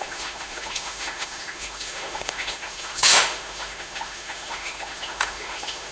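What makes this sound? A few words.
air rifle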